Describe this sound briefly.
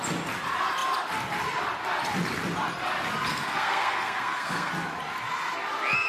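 Basketball game in a gym: the ball dribbling on a hardwood court amid crowd voices and shoe noise.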